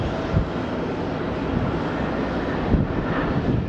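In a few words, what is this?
jet airliner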